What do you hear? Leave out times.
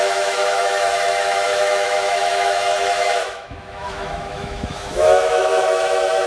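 Steam locomotive No. 110's chime whistle sounding several tones at once, blown as two long blasts, one short and one long: the standard grade-crossing signal. After the last blast, the train's running noise continues.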